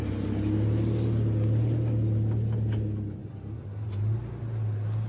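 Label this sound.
pickup truck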